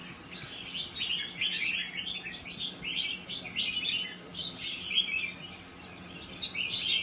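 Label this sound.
songbird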